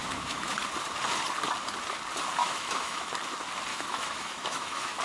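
Light rain falling in forest: a steady hiss with scattered, irregular drops ticking close by.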